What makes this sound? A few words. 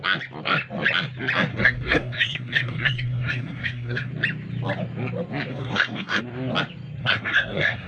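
piglet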